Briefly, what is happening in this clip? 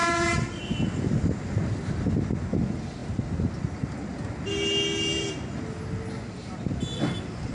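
A bus running with engine and road rumble, heard from inside at an open window, broken by several horn toots.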